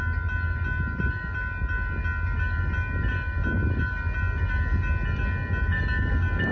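Railroad crossing bell ringing steadily over a low rumble as a Union Pacific maintenance-of-way weed sprayer train approaches the crossing, the rumble growing louder near the end.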